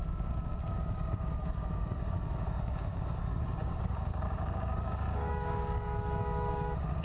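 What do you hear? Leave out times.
Motorcycle engine running steadily while riding, with pitch rising and falling as the speed changes, over road and wind noise.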